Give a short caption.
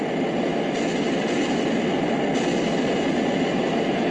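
Steady, loud rumbling noise that runs on without breaks, strokes or a beat.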